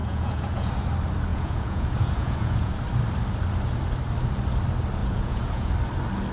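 Engine idling: a steady low rumble.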